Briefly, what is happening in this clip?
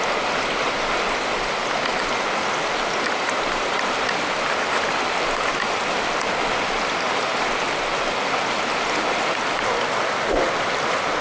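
Flooded river rushing over rocks and rapids: a steady, even rush of water.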